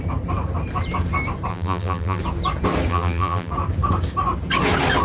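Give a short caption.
Farmyard chickens clucking.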